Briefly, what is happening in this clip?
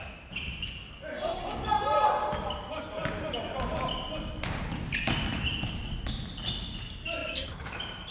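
A basketball bouncing on a hardwood gym floor during live play, with players' indistinct shouts and calls in the gym.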